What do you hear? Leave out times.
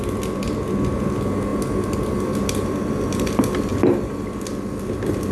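Cooking oil being poured into an empty nonstick frying pan over a steady background hum.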